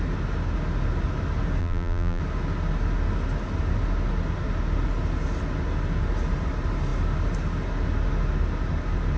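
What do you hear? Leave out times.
Steady low rumble of a vehicle, heard from inside its cabin.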